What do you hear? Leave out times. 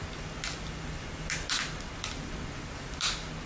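Sharp clicks and small cracks, about six spread irregularly, as a thin plastic pick pries the glued display of a Samsung Galaxy S5 away from its frame.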